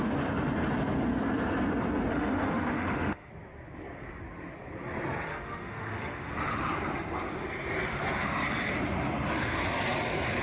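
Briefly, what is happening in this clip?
Jet engines of a formation of military jets flying past, a loud steady rushing noise.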